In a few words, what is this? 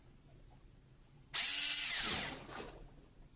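electric reel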